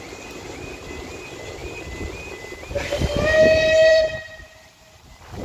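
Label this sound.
steam whistle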